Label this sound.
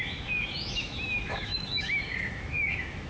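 songbird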